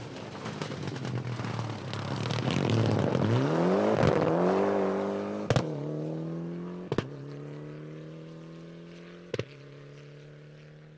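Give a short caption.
Two rally cars passing at speed, one after the other. The first engine rises as it approaches and drops in pitch as it goes by, with three sharp cracks as it fades away.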